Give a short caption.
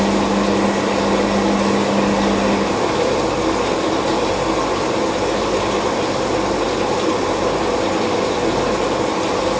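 Beko WKB 61022 front-loading washing machine in its wash phase.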